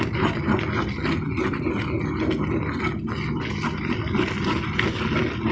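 Wooden spatula stirring semolina (rava) as it cooks in water in a non-stick pan, scraping and rubbing against the pan bottom without a break while the rava thickens into a paste.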